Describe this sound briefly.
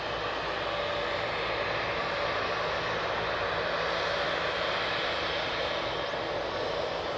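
Boeing 737-800's CFM56-7B turbofan engines running at taxi power as the airliner taxies: a steady jet whine over a continuous rush.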